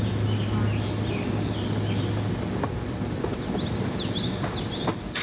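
Backyard ambience: birds chirping, with a quick run of short falling chirps near the end, over a steady low hum. A few sharp clicks come near the end.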